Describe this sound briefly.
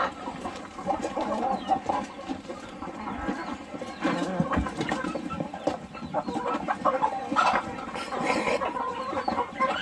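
A flock of Cheongye chickens clucking and chattering in the coop.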